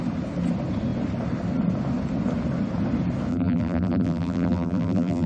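A steady low rumble with a rough, noisy texture and no clear tune.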